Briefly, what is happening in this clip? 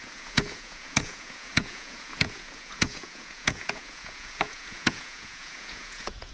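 A tool striking wood in a steady rhythm.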